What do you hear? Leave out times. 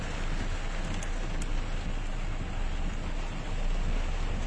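Heavy rain drumming on a moving car, heard from inside the cabin, over the low rumble of the car driving on a wet, flooding road.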